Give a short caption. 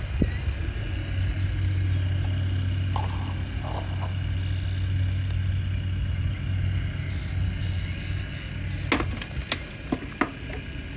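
Radio-controlled Cat excavator's drive running with a steady low hum as it swings and works its bucket. Sharp clatters of dirt and stones drop into the model Cat 785D haul truck's dump body.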